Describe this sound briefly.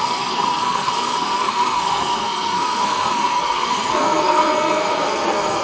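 Cordless drill with a scrub brush running and scrubbing foamed cloth car-seat upholstery, its motor note wavering. After abrupt cuts, an upholstery cleaning nozzle makes a steady hiss as it is drawn over the seat fabric.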